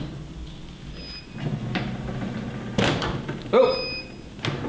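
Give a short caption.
Metal hive lifter being worked by hand.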